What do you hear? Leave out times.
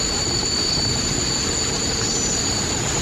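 Steady chorus of forest insects, two constant high-pitched trills of different pitch over a low background hiss.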